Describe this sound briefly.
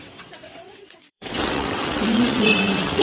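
Murmuring voices and shop bustle.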